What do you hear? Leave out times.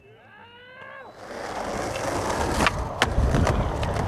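Skateboard wheels rolling on rough concrete, with sharp clacks of tail pops, landings and trucks hitting ledges.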